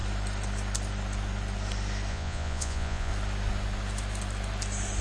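Computer keyboard keys clicking faintly and irregularly as commands are typed, over a steady low electrical hum.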